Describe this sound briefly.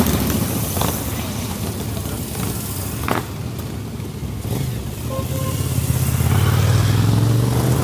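A procession of motorcycles riding past one after another, each engine's note swelling and fading as it passes.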